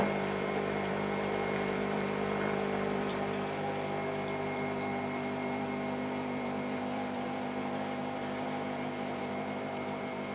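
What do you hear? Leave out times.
Electric pottery wheel humming steadily while wet hands squeeze and cone spinning clay, with a soft, watery squelch of slurry.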